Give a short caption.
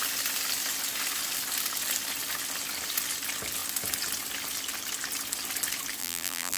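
Pieces of floured anchova (bluefish) deep-frying in a pan of hot oil.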